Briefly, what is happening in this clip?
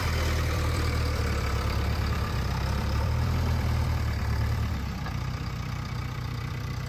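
JCB 3DX backhoe loader's diesel engine running under load as the front bucket pushes soil.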